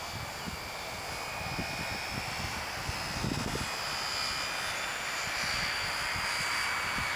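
Electric motor and propeller of a HobbyZone Super Cub radio-controlled airplane in flight, a steady high whine that drifts slightly in pitch and grows a little louder toward the end. Wind buffets the microphone, with a stronger gust about three seconds in.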